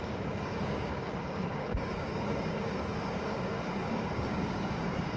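Container flat wagons of a freight train rolling past, wheels running on the rails in a steady rolling rumble, with one sharp thump about one and a half seconds in.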